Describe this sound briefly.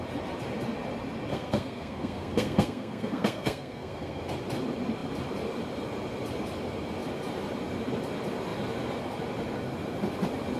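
Narrow-gauge Rhaetian Railway train running along the track, heard from an open carriage: a steady rumble of wheels on rails, with clacks over rail joints and points.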